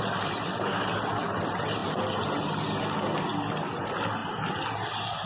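Wooden spatula stirring macaroni in a creamy sauce in a nonstick pan over a steady rushing hiss with a low hum, with a couple of soft knocks of the spatula against the pan.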